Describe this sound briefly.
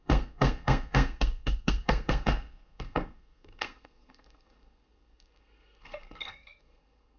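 Small hammer tapping a pin punch to drive a small pin out of an Air Arms CD trigger block: a quick run of about five taps.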